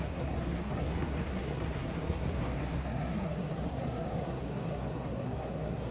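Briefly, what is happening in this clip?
Rice combine harvester running steadily at working revs while it cuts rice.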